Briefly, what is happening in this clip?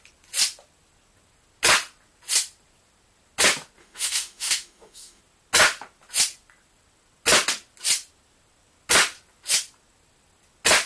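Homemade Nerf snap bow blaster firing darts from a gravity-fed hopper clip, one after another.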